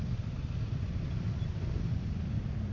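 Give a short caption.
Steady low rumble of a scooter ride in slow, heavy traffic: the Yamaha NMAX scooter's engine and the motorcycles and cars around it, even throughout with no distinct events.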